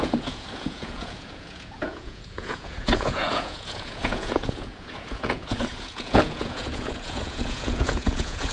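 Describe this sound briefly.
Giant Trance 29 full-suspension mountain bike riding down a rocky trail covered in dry leaves: tyres crunching through the leaves and over rocks, with many short knocks and rattles from the bike over bumps.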